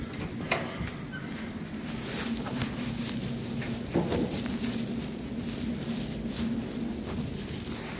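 Handling noise from a camera held low against clothing: a steady rustling, crackling rub of fabric on the microphone with scattered small clicks, over a low steady hum.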